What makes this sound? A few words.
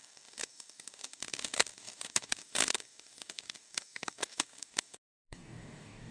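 masking tape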